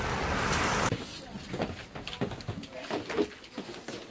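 Steady hiss of a rainy, wet street for about the first second, cutting off abruptly. After the cut it is much quieter, with scattered light knocks and clicks.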